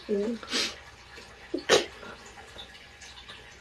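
A mostly quiet room with a few brief stifled giggles and puffs of breath, the sharpest about two seconds in.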